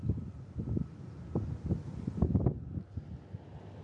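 Wind buffeting a handheld phone's microphone in irregular low gusts and bumps.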